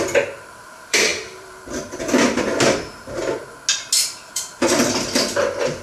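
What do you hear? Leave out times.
Irregular clattering and knocking of kitchen things being handled at the counter.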